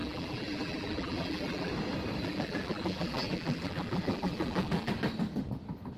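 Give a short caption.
Ballast train's freight cars rolling past: a steady rumble and clickety-clack of steel wheels over the rail joints.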